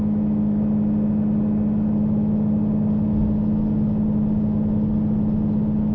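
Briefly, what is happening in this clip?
Mercedes-Benz O 530 G Citaro articulated bus's diesel engine running at a steady, unchanging speed with an even drone.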